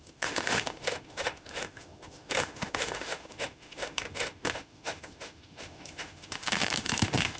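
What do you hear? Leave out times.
Plastic snack packets crinkling and rustling as they are handled, with the tearing and crackling of a bag being pulled open, in bursts of short crackles separated by quieter pauses.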